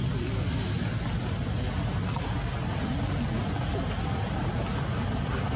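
Insects buzzing steadily and high-pitched, over a low rumble of wind on the microphone.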